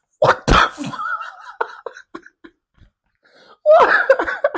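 A man laughing: two sharp, cough-like bouts of laughter near the start, a thin high wheeze, then another run of short laughs near the end.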